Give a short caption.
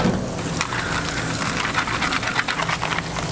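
Scallop shells clattering against each other and the stainless steel sink as gloved hands rinse and stir them.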